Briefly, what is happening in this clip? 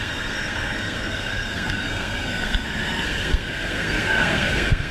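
Steady drone of a C-130J's four turboprop engines and propellers, heard from inside the cargo hold with the paratroop door open, so that the rush of air past the door mixes with a steady engine hum and whine.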